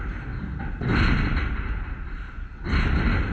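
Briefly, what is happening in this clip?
Outdoor ballfield ambience: a steady low rumble with a few dull thumps and louder noisy swells.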